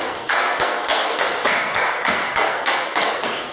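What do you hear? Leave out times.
Body percussion by a small group without instruments: fast, continuous hand claps and taps, with a few heavier thumps mixed in.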